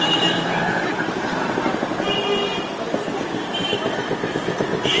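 Busy city street traffic with short vehicle horn toots about four times, over a steady hum of passing engines and the voices of passers-by.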